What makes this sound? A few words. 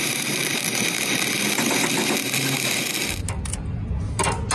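arc welder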